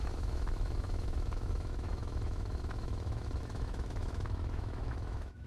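Drilling sound of a big rotary drill bit boring through rock: a loud, steady rattling rumble with rock breaking up. It drops away briefly near the end.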